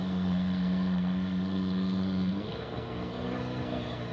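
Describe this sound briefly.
Lamborghini Aventador SV's V12 engine through a loud Capristo aftermarket exhaust, running at low revs while driving slowly.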